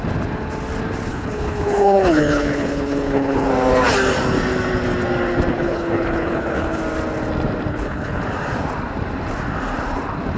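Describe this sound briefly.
Wind rushing over the microphone of a bicycle-mounted camera. Motor vehicles pass.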